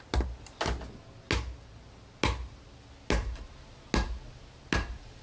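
PVC T-handle fitting knocked down against concrete pavers about eight times to drive it onto the end of a fiberglass push pole. The first few knocks are lighter. The later ones are sharp, loud and evenly spaced, a little under a second apart.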